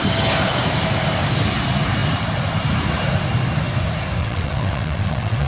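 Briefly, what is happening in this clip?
Bombardier CRJ-900's two rear-mounted General Electric CF34 turbofans at takeoff power as the jet accelerates down the runway: a steady jet rumble, with wind buffeting the microphone.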